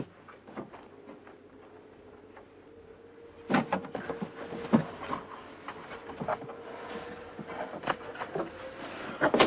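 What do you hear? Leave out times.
Objects being handled and moved about on the wooden shelves of a cupboard.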